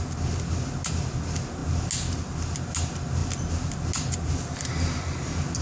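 Light, sharp metal clicks, about one a second, as a steel pick taps and catches on a handheld torque amplifier gear shaft, over a faint steady hum.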